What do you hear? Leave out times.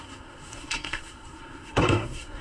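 Light clicks and taps as a length of MDF door casing is handled and marked with a pencil.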